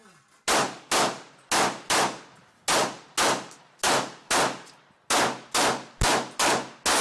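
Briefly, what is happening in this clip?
Semi-automatic pistol fired rapidly in a timed shooting stage, mostly in quick pairs of shots.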